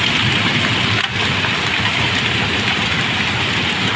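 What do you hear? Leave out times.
Hailstorm: a dense, steady clatter of hailstones pelting the ground, peppered with many small sharp cracks like gunfire.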